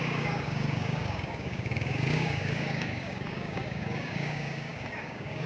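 Motorcycle engine running close by, a low hum that drops out and comes back in stretches, with voices of a busy street around it.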